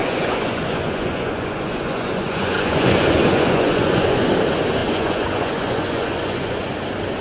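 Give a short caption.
Lake Michigan waves breaking and washing up the shore.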